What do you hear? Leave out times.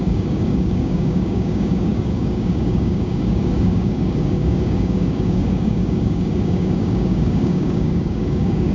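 Cabin noise of a Boeing 737-800 on final approach: the steady drone of its CFM56 jet engines and airflow, heard from a seat beside the wing.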